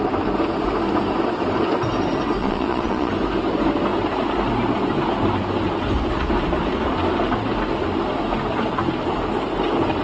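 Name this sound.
wood chipper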